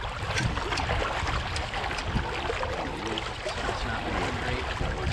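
Steady water sloshing with wind noise rumbling on the microphone, with a few light clicks and faint voices in the background.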